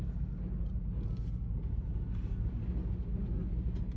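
Off-road vehicle driving on a dirt trail: a steady low rumble of engine and tyres.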